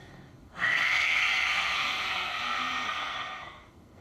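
A woman's long open-mouthed exhale: a breathy rush that starts abruptly about a second in, lasts about three seconds and tapers away.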